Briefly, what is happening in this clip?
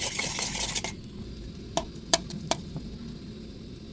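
A spoon stirs chopped vegetables and spices in a stainless steel bowl, with a few sharp metal clinks.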